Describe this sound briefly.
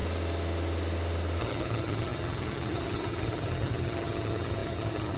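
Cook's AC36 hydraulic portable bandsaw mill running steadily as its band blade cuts through a log on the forward pass.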